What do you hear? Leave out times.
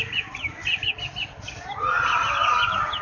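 Chickens clucking.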